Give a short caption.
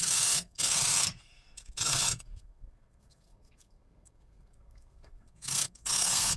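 Hand strokes of a hacksaw blade cutting into a thin metal strip clamped in a vise, about eleven rasping strokes in short groups with pauses between.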